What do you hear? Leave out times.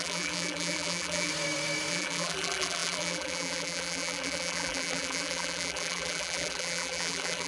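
Electric drill with a 1-1/4-inch hole saw cutting through a plastic dash panel.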